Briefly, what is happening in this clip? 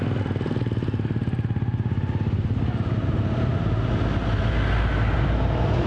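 Honda motorcycle engine running steadily while riding through town traffic, with road and wind noise making a continuous heavy rumble.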